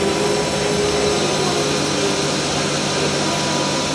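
Steady whirring noise of running machinery, with a few faint steady whining tones and no change in level.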